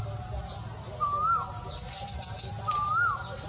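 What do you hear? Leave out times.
Male Asian koel calling.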